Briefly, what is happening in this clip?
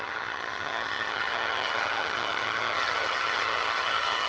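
Airbus A321-211's twin CFM56-5B turbofan engines at takeoff thrust during the takeoff roll.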